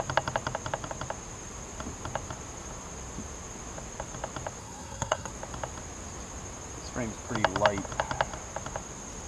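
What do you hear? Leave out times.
A steady, high-pitched insect trill, typical of crickets, with honey bees buzzing close by in three stretches.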